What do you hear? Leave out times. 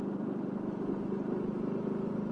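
Motorcycle engine running steadily at low speed.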